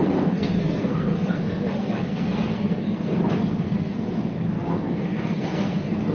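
Steady low droning ambience of an indoor food court, with faint distant voices.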